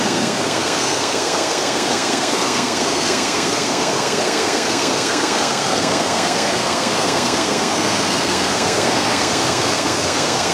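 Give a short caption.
Steady rushing noise of an indoor swimming pool hall: churning water and swimmers' splashing echoing off the tiled hall, even throughout.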